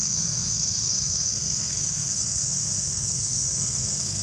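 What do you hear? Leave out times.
Loud, steady high-pitched drone of a cicada chorus.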